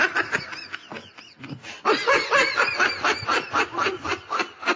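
A person laughing hard in quick, repeated bursts: a burst right at the start, a short lull, then a longer fit of laughter from about two seconds in.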